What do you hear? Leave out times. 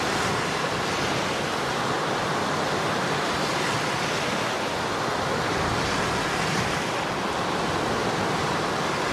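Choppy Black Sea surf breaking and washing up the shore.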